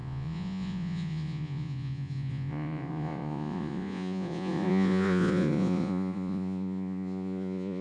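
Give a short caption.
Rally cars at full throttle on a gravel stage.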